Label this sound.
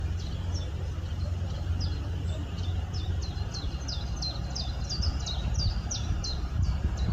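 bird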